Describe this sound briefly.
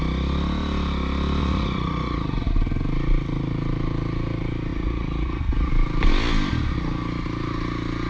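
Honda dirt bike engine running at low speed.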